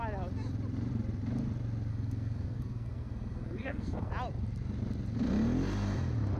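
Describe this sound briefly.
ATV (four-wheeler) engine running under load while riding snowy trails, its pitch rising and falling as the throttle changes.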